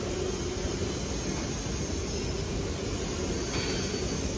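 Steady machinery noise of a factory floor, strongest in the low range, with a short hiss near the end.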